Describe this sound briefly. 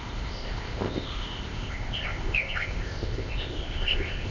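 Wild birds chirping and whistling in the bush, many short calls overlapping.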